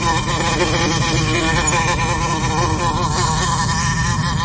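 Wasp buzzing: a continuous insect drone whose pitch wavers up and down.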